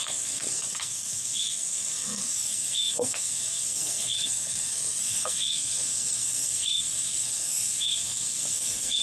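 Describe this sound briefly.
Soy-glazed chicken sizzling steadily in a nonstick frying pan.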